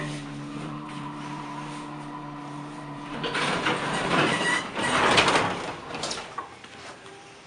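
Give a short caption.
Vintage hydraulic elevator in motion, its pump motor giving a steady low hum while the car travels.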